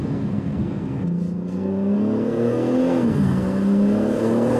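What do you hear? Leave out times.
BMW G80 M3's twin-turbo straight-six, with the Fi Exhaust valvetronic catback's valves open, heard from inside the cabin under two hard accelerations: the engine note climbs, falls sharply at each quick upshift and climbs again, and each run ends with a sudden drop as the throttle closes. Between and after the pulls the engine runs on steadily at lower revs.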